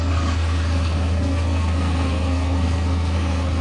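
Massey Ferguson tractor engine under load driving a single-row forage chopper as it cuts and blows maize, a steady low drone heard from inside the tractor cab.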